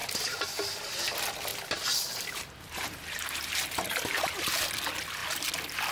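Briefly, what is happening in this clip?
Green chillies being washed by hand in a steel bowl of water: water splashing and trickling as the chillies are swished about, with many sharp clicks.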